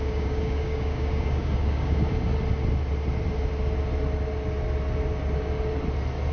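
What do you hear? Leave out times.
Diesel engine of a John Deere compact cab tractor with front loader, running steadily as the tractor drives: an even low drone with a steady tone over it.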